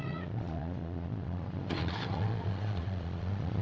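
A motor vehicle engine running with a steady low rumble. There is a short high tone of several even pitches at the very start, and a brief sharp burst of noise about two seconds in.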